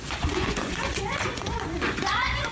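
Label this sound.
footsteps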